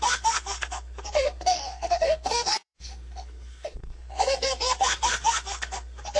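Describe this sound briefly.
High-pitched human laughter in quick, rapid giggling bursts.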